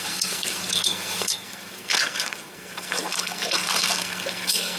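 Lake water splashing as a swimmer gets in from a boat ladder: a few sharp knocks, one louder splash about two seconds in, then small irregular splashes and lapping. A faint steady low hum runs underneath.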